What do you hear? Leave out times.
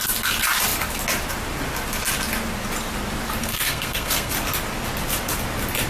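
Handling sounds as small parts of a model steam engine are picked up and worked by hand: scattered short rustles and light clicks.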